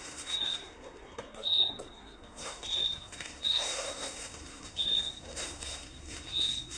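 Clear adhesive tape being peeled off an MDF box, crackling and tearing in uneven strokes. Short high peeps come about once a second behind it.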